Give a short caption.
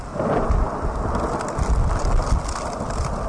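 Thunder rolling over steady rain.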